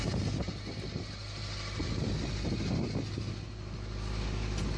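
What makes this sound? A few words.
boat engine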